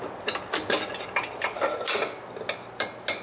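Small-engine crankshaft being worked out of the block by hand: irregular metal clicks and clinks as the shaft, its timing gear and the connecting rod knock together, with a louder clatter near the end as it comes free.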